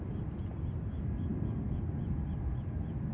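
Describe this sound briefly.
Steady low outdoor rumble over open water, with faint short high chirps now and then and a brief run of faint even ticks early on.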